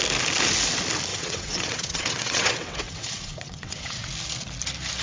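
Dry egg noodles pouring out of a crinkling plastic bag into a slow cooker of broth, a dense rustling for about three and a half seconds. Then quieter sounds of a spoon stirring the noodles into the liquid.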